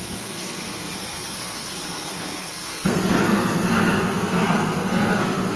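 Steady rushing background noise with a low rumble, which gets suddenly louder about three seconds in.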